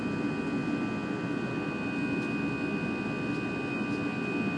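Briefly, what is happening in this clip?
Airbus A320 jet engines at climb power heard from inside the passenger cabin: an even roar with several steady high whining tones over it.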